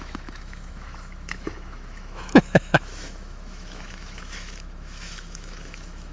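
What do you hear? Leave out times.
Steady rush of river water flowing over a gravelly bed.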